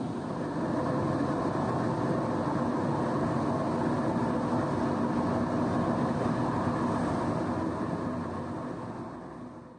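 Industrial carpet centrifuge (spin dryer) running with rolled carpet spinning in its drums: a loud, steady mechanical noise that fades away near the end.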